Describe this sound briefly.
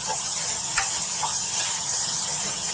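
A few light clicks of a wooden spatula against a nonstick frying pan as diced apples are stirred in their cooking-down sugar syrup, over a steady faint hiss.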